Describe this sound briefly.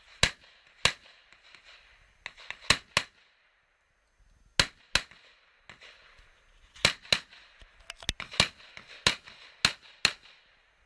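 Gunshots from a shooter running a 3 Gun stage.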